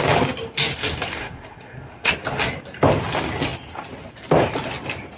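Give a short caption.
Close-up eating sounds.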